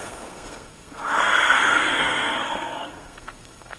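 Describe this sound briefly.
A woman breathing deeply and audibly.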